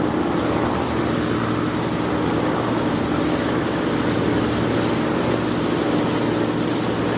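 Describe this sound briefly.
High-performance powerboat engines running at speed, a steady deep drone.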